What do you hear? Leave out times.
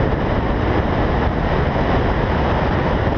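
Car driving at track speed, heard through a roof-mounted microphone: a loud, steady rushing roar of wind over the microphone, with the car's running noise mixed beneath.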